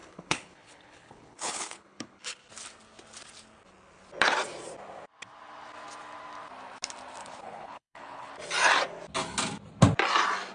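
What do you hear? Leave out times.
Close-up food-handling sounds in short separate strokes: cling film rustling as a filled crepe is rolled up, and the soft handling of raw puff pastry.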